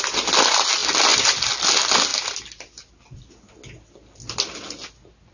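Plastic snack wrapper of chocolate-topped rice cakes being crinkled and torn open for about three seconds, then a few faint short clicks.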